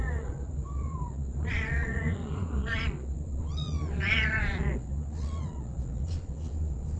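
Orange-and-white kitten mewing repeatedly: about six short, high-pitched mews over the first six seconds, the loudest about four seconds in.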